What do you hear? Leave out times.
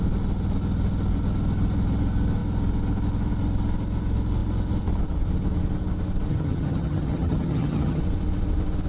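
Motorcycle engine running under way at a steady cruising pace.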